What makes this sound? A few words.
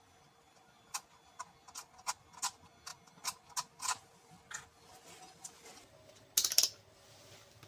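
handling clicks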